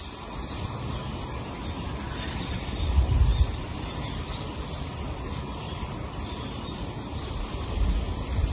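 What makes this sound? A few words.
bird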